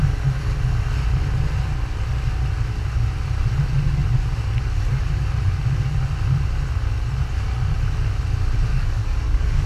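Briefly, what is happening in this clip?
Nissan 9.8 four-stroke outboard motor running steadily at speed, pushing a small inflatable boat through chop, with water rushing past the hull.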